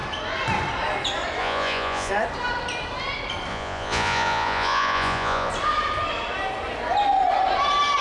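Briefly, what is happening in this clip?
Volleyball rally in a gymnasium: several sharp slaps of hands and arms on the ball, with players' calls and shouts in between, echoing in the large hall.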